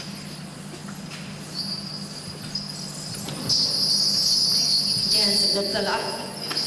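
Dugso dancers' small brass bells jingling continuously as they dance, over a steady low drone. A brief voice sounds about two-thirds of the way through.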